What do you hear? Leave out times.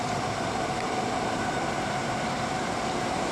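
Freight train running by: a steady rolling rumble of wheels on the rails, with a faint steady tone over it.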